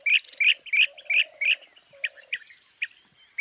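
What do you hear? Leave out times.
Blue-tailed bee-eater calling.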